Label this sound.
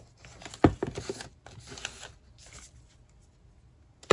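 paper trimmer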